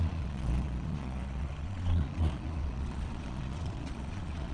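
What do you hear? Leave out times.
Kia Sportage 4x4's engine running steadily at low speed as it crawls along a rough logging trail, with a few short thumps.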